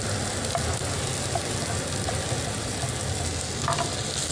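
Onion and garlic sizzling gently in oil in a frying pan, the sizzle growing louder near the end. A few light knife taps on a cutting board come through it as baby squid is sliced into rings.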